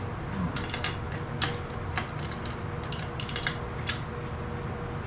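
Irregular sharp metal clinks and taps, a dozen or so, as steel parts of a tool and cutter grinder's tool-holding head are loosened and handled, over a faint steady hum.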